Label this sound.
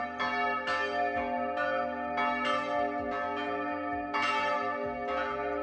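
church bell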